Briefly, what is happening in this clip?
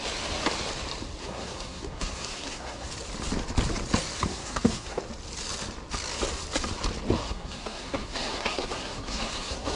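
Mountain bike riding over a rocky trail: irregular knocks and clatter of the tyres, chain and frame striking rock, over a steady low rumble.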